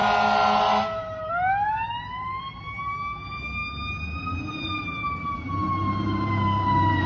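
Fire truck responding with its siren on. A loud horn blast cuts off about half a second in, then the siren winds up into one wail that peaks around three and a half to four and a half seconds in and slowly falls. A low engine rumble grows near the end.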